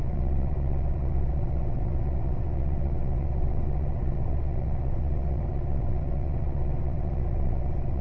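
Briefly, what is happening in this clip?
Semi-truck diesel engine idling with a steady, unchanging low drone.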